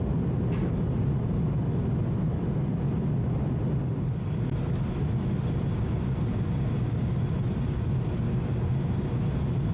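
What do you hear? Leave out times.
Steady low rumble of an Airbus A330's engines and airflow heard inside the passenger cabin as the airliner descends on approach to land.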